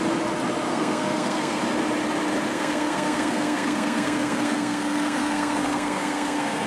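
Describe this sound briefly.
A line of heavy trucks and road trains passing close by, a steady loud mix of diesel engines and tyre noise with a low engine drone.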